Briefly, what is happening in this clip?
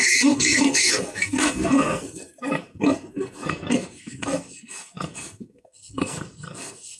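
Newborn piglet squealing.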